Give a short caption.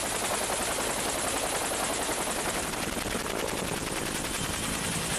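Two-bladed helicopter rotor chopping in a fast, even beat at close range as the helicopter lifts off and flies away.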